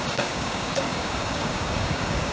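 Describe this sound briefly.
A basketball bouncing on an outdoor hard court.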